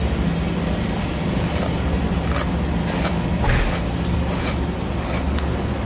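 Hairbrush being drawn through hair, a few soft, irregular strokes with one sharper knock about three and a half seconds in, over a steady low hum from an electric fan.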